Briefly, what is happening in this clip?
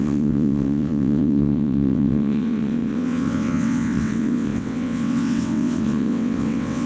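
GT3 race car engines at full racing speed, passing one after another: the pitch climbs in repeated rises with each upshift and falls away on braking and downshifts.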